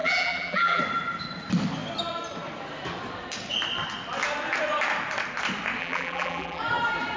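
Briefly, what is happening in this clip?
Floorball game in an echoing sports hall: players' voices calling out over many scattered clicks and knocks from sticks, ball and feet on the court.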